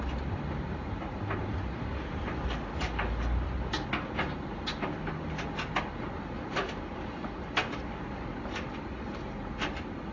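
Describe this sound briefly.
Candy GCC 590NB condenser tumble dryer running: a steady hum from motor, fan and turning drum, with irregular sharp clicks and knocks throughout. It is running very hot with its lint filter removed and lint clogging the inside.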